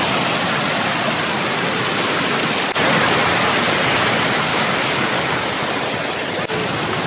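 Water rushing and splashing over rock ledges of a cascading waterfall, a steady loud hiss of falling water. Its level and tone shift abruptly about two and a half seconds in and again near the end.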